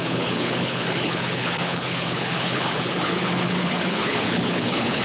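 Steady industrial machinery noise: a constant hiss with a low, even hum underneath.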